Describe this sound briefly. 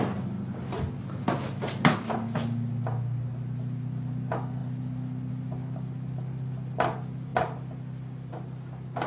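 A pen working on paper on a desk.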